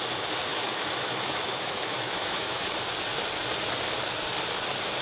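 A pot of potato greens simmering, with a steady crackling hiss.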